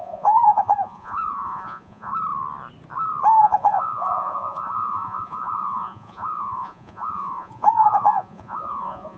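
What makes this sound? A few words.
zebra dove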